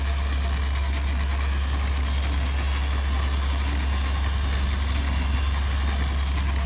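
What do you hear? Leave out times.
Corded electric drill fitted with a paddle mixer running steadily, churning wet lightweight aerated concrete mix in a plastic bucket. The motor gives a constant whine with a slightly wavering high tone.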